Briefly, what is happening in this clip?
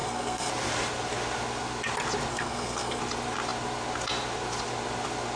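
Scattered soft clicks and taps.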